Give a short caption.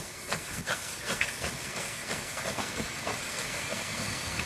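HSB narrow-gauge steam locomotive pulling out.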